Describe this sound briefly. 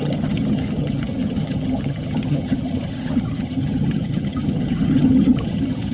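Muffled underwater rumble picked up through a camera's waterproof housing, rising and falling unevenly.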